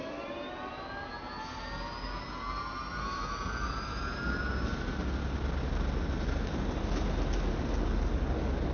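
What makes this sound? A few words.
industrial fan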